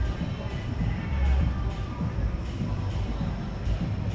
Toma de audio / Paisaje sonoro grabado con la grabadora Zoom H6 y el micrófono XY a 120° de apertura en horas de la noche. Se puede percibir el sonido de la música de un bar cercano al punto de grabación, algunas personas hablando y el motor de un coche que se enciende y se pone en marcha a pocos metros del punto de grabación.
Grabador: Andrés Mauricio Escobar
Sonido tónico: Música de bar cercano
Señal Sonora: Alarma y encendido de automóvil